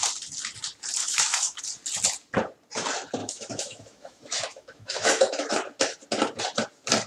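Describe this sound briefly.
Cardboard trading-card boxes being opened and plastic-wrapped card packs handled: a dense, irregular run of crackling, crinkling rustles and light knocks.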